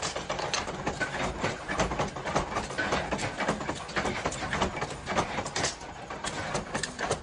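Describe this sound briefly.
Flywheel-driven mechanical power press running, punching pieces out of a sheet-steel strip with a fast, irregular clatter of metal strokes.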